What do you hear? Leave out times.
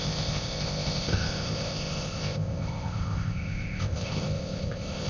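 Hiss and scratchy noise from a vintage DeArmond 1802 Weeper wah pedal played through a guitar amp, changing as the treadle is rocked.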